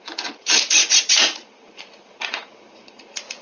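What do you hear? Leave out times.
Hand work on tool parts.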